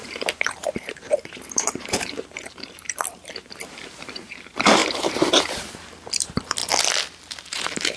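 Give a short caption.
Close-miked mouth sounds of a person biting and chewing cheese pizza.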